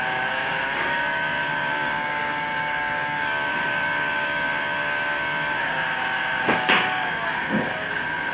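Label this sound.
electric motor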